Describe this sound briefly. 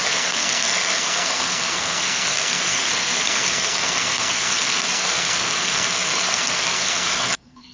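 Minced meat frying with diced red pepper and onion, a steady sizzle.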